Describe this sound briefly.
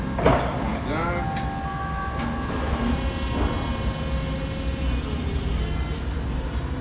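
Bendi B30 48-volt electric forklift driving about, its drive motor whining and shifting in pitch over a steady low hum.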